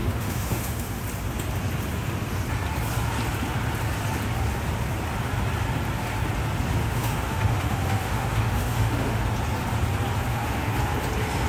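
Many sows in gestation crates eating from a feed trough: a dense, steady crackle of chewing with small clicks scattered through it, over a low steady hum.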